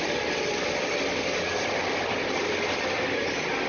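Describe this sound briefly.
Automatic tunnel car wash running: a steady hum of pumps and motors.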